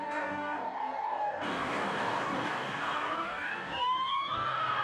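Emergency vehicle sirens. First an ambulance siren sounds in short, repeated on-off tones over a slowly falling wail. After a sudden change, a louder fire engine siren comes in over a rushing noise, with wails that rise in pitch and a fast yelp near the end.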